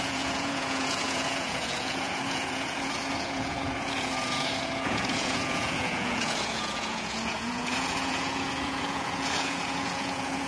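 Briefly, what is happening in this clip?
Diesel engine of an SLM 4300 self-loading concrete mixer running steadily as its loading bucket digs into a gravel pile, with crushed stone rattling in the bucket.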